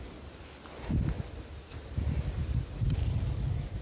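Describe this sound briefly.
Footsteps crunching on dry leaf litter and twigs, scattered sharp crackles.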